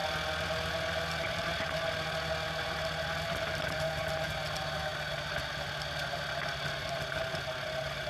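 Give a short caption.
Quad bike (ATV) engine running while riding, heard from on board, its pitch rising and falling with the throttle.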